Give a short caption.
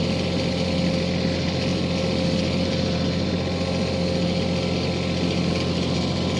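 Kioti CK4010 compact tractor's diesel engine running steadily as the tractor drives slowly past through snow.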